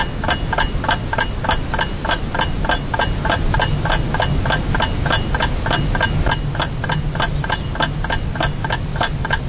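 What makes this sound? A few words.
clock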